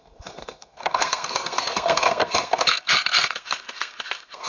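Airsoft electric rifle (AEG) firing, its gearbox whirring through rapid full-auto bursts; a few single shots at first, then from about a second in a long stream of shots with a brief break near the middle.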